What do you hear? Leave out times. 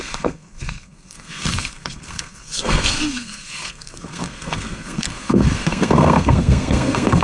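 Handling noises on a fishing kayak as a lure is worked.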